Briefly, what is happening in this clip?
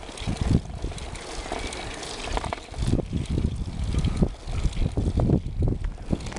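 Wind buffeting the microphone of a camera on a moving bicycle, in irregular gusts, with short knocks and rattles from the bike rolling over asphalt.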